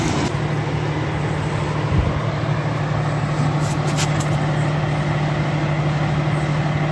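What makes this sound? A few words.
traffic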